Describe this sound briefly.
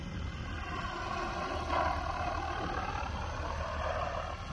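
Radio-controlled model helicopter's engine and rotor running in flight.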